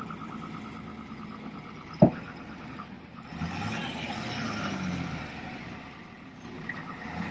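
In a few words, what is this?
diesel engine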